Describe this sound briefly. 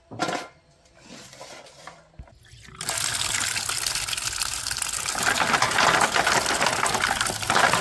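Running water pouring into a steel basin and splashing, while plastic machine parts are scrubbed in soapy water.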